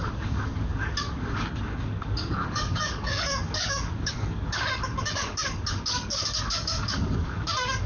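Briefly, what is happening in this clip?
Old English Sheepdogs barking on a "speak" cue.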